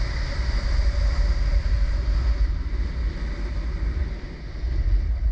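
Wind buffeting an action camera's microphone during a fast ski descent, a continuous low rumble, with the hiss of skis sliding over packed, groomed snow.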